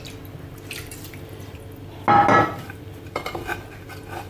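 Water trickled from a plastic jug onto steamed fine vermicelli and hands rubbing and tossing the moistened strands in a terracotta dish, to wet the vermicelli between steamings. A short ringing clink about two and a half seconds in is the loudest sound, with a few small ticks after it.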